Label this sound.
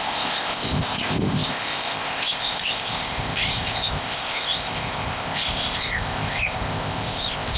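dove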